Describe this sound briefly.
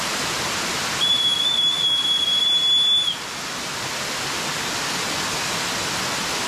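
Waterfall water rushing steadily as an even noise.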